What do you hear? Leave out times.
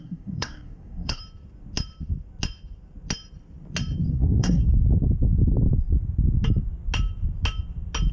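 Hammer striking metal to drive a roll pin out of a brush hog driveshaft yoke.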